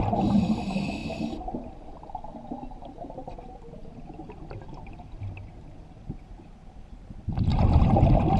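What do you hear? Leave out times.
Scuba diver breathing through a regulator underwater.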